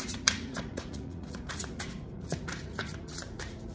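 A tarot deck being shuffled by hand to draw a clarifier card: a quick run of light card clicks that thins out after the first second or so.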